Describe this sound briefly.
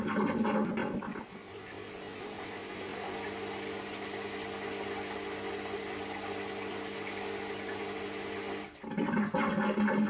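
Front-load washing machine draining.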